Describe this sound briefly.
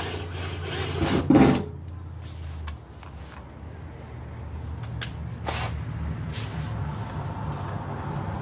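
Hand work at a truck tailgate: an aluminium trim panel and its hardware being handled, rubbed and knocked against the tailgate, with scattered clicks and scrapes.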